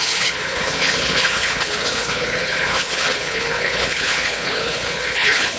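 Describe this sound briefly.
Electric hand planer shaving bark and wood off a log in repeated passes.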